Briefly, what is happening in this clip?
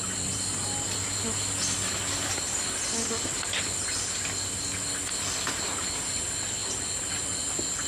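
Chorus of rainforest insects.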